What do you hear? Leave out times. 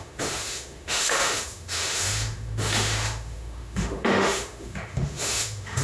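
A paintbrush spreading wet white glue over brown paper on a plywood subfloor.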